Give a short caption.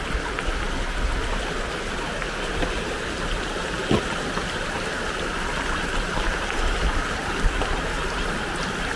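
Creek water rushing steadily, with a low wind rumble on the microphone and a few faint clicks.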